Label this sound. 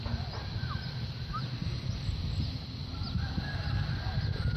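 birds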